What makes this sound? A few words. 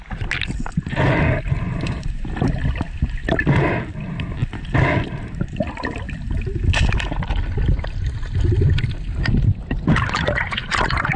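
water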